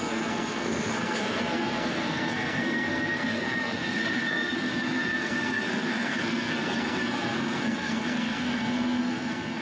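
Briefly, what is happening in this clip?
Intercity train hauled by a DB class 245 diesel locomotive rolling past and moving away.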